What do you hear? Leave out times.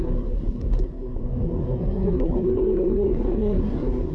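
SEAT Leon Cupra ST 280's turbocharged 2.0-litre four-cylinder engine, heard inside the cabin under hard acceleration.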